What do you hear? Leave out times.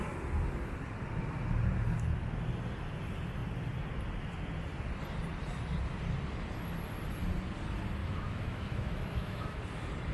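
Steady city road traffic noise with a low, rumbling undertone. A few faint, brief higher sounds rise over it now and then.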